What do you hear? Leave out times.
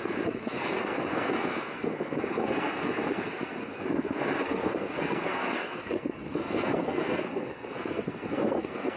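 Water rushing and splashing along the bow of a sailing yacht as she cuts through the waves, with wind buffeting the microphone. The noise surges and eases with each wave, and a few brief knocks cut through it.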